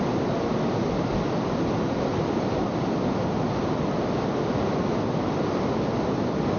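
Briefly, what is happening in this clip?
Fast glacial meltwater river rushing and foaming over boulders in a rocky gorge: a steady, unbroken rush of water.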